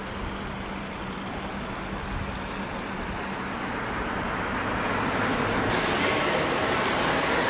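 Steady outdoor city ambience, a low rumble of traffic with a faint hum. About five and a half seconds in, a brighter hissing noise comes in.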